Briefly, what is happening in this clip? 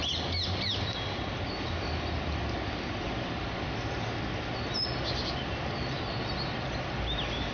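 Wild birds calling in the background.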